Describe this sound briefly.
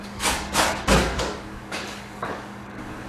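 Hands working on a wooden interior door.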